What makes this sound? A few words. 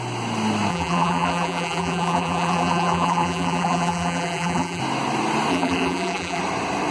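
truck engine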